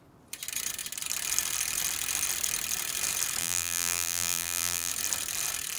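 Rapid ratchet clicking of a bicycle freehub as the rear wheel spins freely, starting about half a second in.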